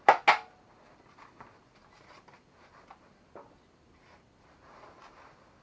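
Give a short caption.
Small hammer tapping a part into place on a new Yamaha Grizzly 660 exhaust muffler.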